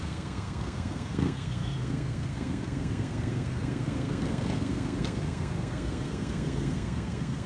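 Steady low rumble of a vehicle engine and road noise while moving in city traffic, with one short thump about a second in.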